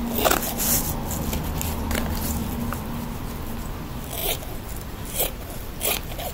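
Scissors snipping through tulle netting, a handful of faint, short cuts at irregular intervals.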